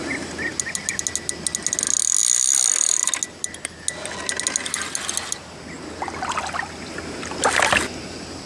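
Drag of a large spinning reel clicking as a hooked carp pulls line off. The clicks speed up into a continuous high buzz for about a second and a half, then slow to scattered clicks. A short burst of noise comes near the end.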